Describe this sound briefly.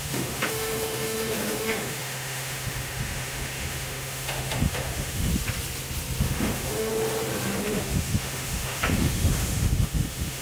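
Steam locomotive hissing steam, with occasional knocks and clangs.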